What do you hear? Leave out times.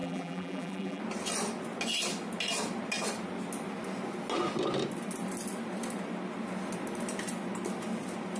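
A metal spatula scrapes and knocks against a kadai (Indian wok) as cooked potatoes are scooped out into a steel bowl, with clinks of metal on the steel bowl.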